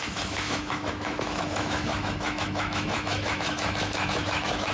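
Battery-powered flopping-fish cat toy set off by a kitten's grip: a faint steady motor hum that starts under a second in, with fast, even ticking as its tail flaps.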